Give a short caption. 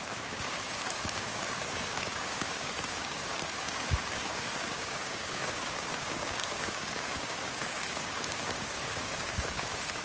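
Steady rain falling on the forest and a nylon tent, an even hiss with a few louder single drops or taps now and then.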